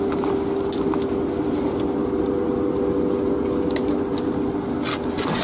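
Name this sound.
baking paper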